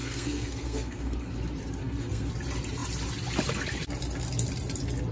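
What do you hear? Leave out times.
Wet, watery rubbing as coarse salt is worked by hand over whole raw tilapia on a plate.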